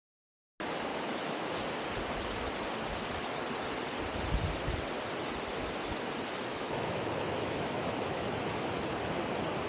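Small rainforest waterfall: a steady rush of falling water that starts suddenly just under a second in, with a brief low bump about halfway through.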